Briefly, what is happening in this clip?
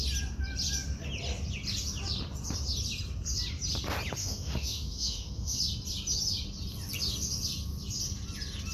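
Many small birds chirping without pause.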